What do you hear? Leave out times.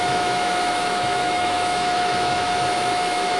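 A steady electric motor whir with one fixed tone, as of a fan, switching on suddenly just as the TIG arc goes out. Two faint ticks come during it.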